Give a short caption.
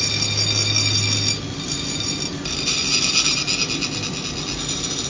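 Metal chak-pur funnels being rasped to trickle coloured sand onto a sand mandala: a high, metallic scraping with a ringing edge.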